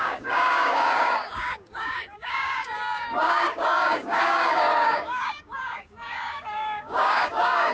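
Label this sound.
crowd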